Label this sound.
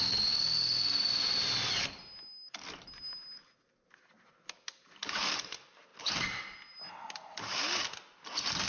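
drill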